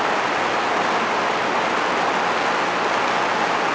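Steady, even hiss with nothing else over it: the background noise of a sermon recording between sentences.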